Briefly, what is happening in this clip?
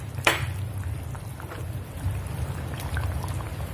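Curry bubbling at the boil in a ceramic pot over a gas burner, with a steady low rumble.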